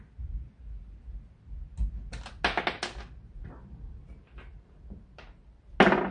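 Small steel screws and hand tools clicking and clattering on a wooden workbench during hand disassembly of a chainsaw. Scattered light clicks, a rattling clatter about two seconds in, and another short clatter near the end.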